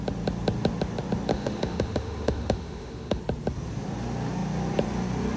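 A run of light, quick clicks, about five a second, stopping about three and a half seconds in. A low steady hum follows.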